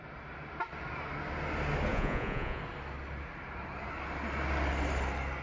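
A light cargo truck drives past close by: engine hum and tyre noise swell, loudest about one and a half seconds in and again about four and a half seconds in as it goes by, then fade. A single sharp click just under half a second in.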